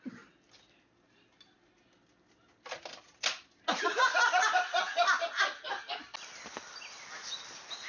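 A few sharp clicks, then a person laughing hard for about two seconds. A steady, quieter hiss follows, with a few faint high chirps.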